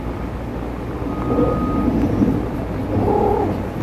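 A tabby mother cat faintly purring while she nurses her kitten.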